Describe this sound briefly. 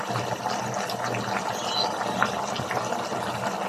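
Chicken simmering in a thick banana-ketchup sauce in a pan, bubbling steadily with small pops.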